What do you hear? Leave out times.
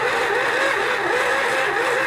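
Small electric motor of a toy mini pottery wheel whirring steadily as the wheelhead spins with wet clay being shaped on it.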